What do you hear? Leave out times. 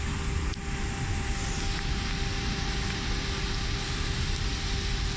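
Steady rushing noise of road traffic and rain, with a low rumble underneath.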